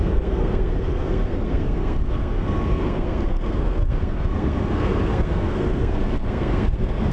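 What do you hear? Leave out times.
Wind buffeting the microphone on the open deck of a moving Emerald-class harbour ferry, over the steady hum of the ferry's engines and water rushing past the hull.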